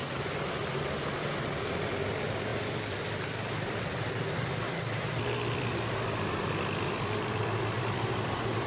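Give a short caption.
Traffic wading through a flooded street: scooter and car engines running steadily under the continuous swish and splash of water pushed aside by the wheels. The mix changes suddenly a few times.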